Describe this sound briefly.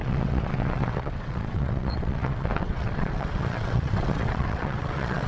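Small motorcycle running at road speed, with wind buffeting the phone's microphone in a steady rush.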